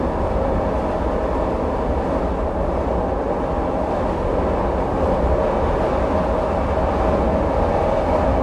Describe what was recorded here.
Part of my morning commute on a Blue Line train beginning at Jefferson Park CTA station, through Addison station. Each station on this excerpt sits in the meridian of Interstate 90, known locally as the Kennedy Expressway. Tascam DR-40.